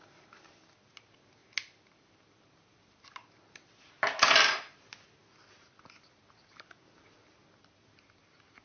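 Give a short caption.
Plastic and metal parts of a Husqvarna 55 chainsaw's chain brake clicking, knocking and rattling as they are handled and fitted into the plastic chain guard housing by hand.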